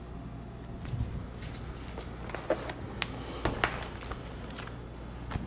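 Paper rustling with light taps and clicks as a notebook page is handled, most of them bunched together between about one and a half and four and a half seconds in.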